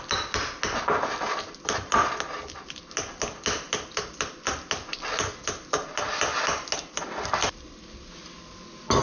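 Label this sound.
cutlery and pan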